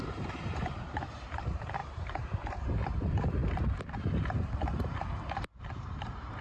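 A horse's hooves clip-clopping on wet tarmac in a steady rhythm of about three beats a second as it pulls a cart, over a steady low rumble. There is a brief break in the sound a little before the end.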